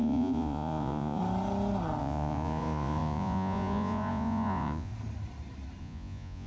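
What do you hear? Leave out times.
Sports cars accelerating hard away one after another.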